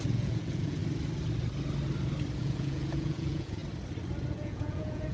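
Motor engine idling steadily amid street traffic noise; its low hum eases off a little under three and a half seconds in.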